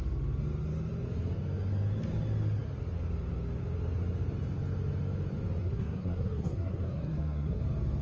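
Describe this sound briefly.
A MAZ-203 city bus heard from inside the passenger cabin while under way.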